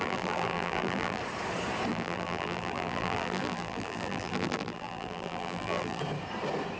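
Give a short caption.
Tokyu Toyoko Line electric commuter train running on the rails, heard from the front of the train: a steady rumble of wheels and running gear.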